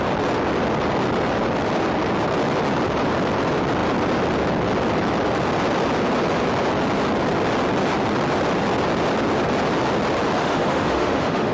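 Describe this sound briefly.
Race car's engine running hard, its pitch climbing and stepping down as it shifts.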